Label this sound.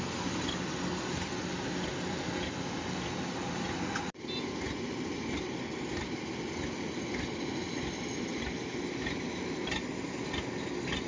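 combine harvester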